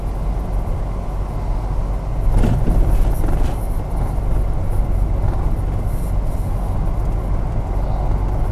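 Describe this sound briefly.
Steady road noise of a car driving on a wet, snowy road, heard from inside the cabin: tyre and engine rumble.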